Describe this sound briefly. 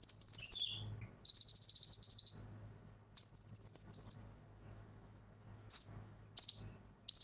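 Male kolibri ninja (van Hasselt's sunbird) singing.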